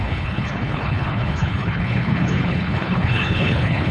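Steady low rumble of road traffic with passing vehicle engines.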